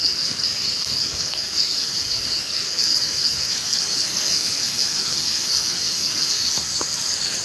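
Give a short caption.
A few low knocks.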